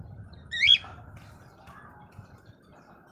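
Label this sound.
cockatiel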